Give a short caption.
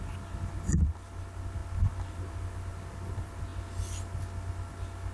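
Computer keyboard typing.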